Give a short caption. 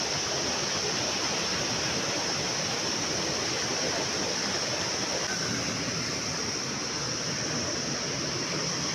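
Stream water rushing steadily, a constant loud wash, with a steady high-pitched hiss over it.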